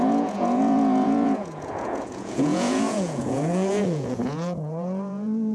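Rally car engine at high revs on a gravel stage. Its pitch holds high, then dips and climbs several times as the car slows and accelerates again through a bend.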